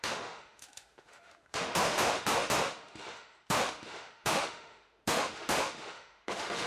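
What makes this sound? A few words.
pistol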